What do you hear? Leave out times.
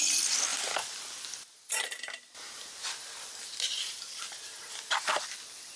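AeroPress-style coffee maker in use: hot water is poured faintly into the grounds.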